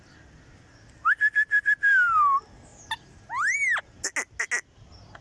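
Rose-ringed parakeet whistling: a quick run of about five short whistled notes, the last one sliding down, then a single note that rises and falls, and a few sharp chirps near the end.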